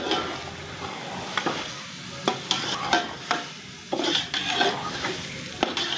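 Freshly added potato batons sizzling in hot ghee and masala in a metal pot, stirred with a slotted metal spoon that knocks and scrapes against the pot about eight times.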